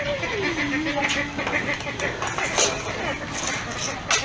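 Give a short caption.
Backyard chickens clucking and calling, with a few sharp clicks.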